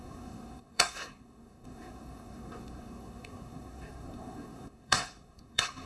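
A metal spoon knocking against a ceramic plate while glaze is spooned over the chicken: three short clinks, one about half a second in and two close together near the end, over faint room tone.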